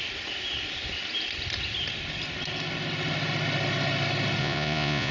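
EMD diesel locomotive engine approaching: a low, rhythmic throb that sets in about two seconds in and grows steadily louder. Faint bird chirps are heard before it.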